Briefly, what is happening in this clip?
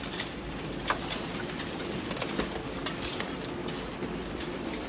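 Recycling machinery running steadily with a hum, as waste cardboard and packaging ride a conveyor, with irregular clicks and rattles throughout.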